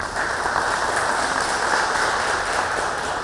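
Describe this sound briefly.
Audience applauding: a few scattered claps.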